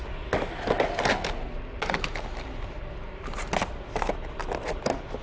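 A scattering of short, light knocks and clicks as small items are picked up and handled on a tabletop, over quiet room tone.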